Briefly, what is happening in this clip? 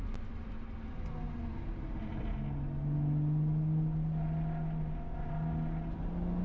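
2017 BMW M240i's 3.0-litre turbocharged straight-six pulling under acceleration.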